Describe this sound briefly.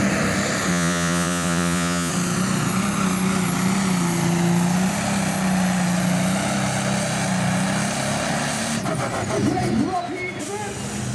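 Turbocharged diesel engine of a Light Super Stock pulling tractor running flat out under load while dragging the sled, a steady high turbo whistle over a deep engine note.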